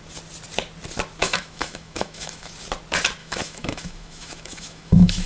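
A Wild Unknown Tarot deck being shuffled by hand: a run of soft, irregular clicks and snaps as the cards slide against each other. A single thump on the table comes near the end.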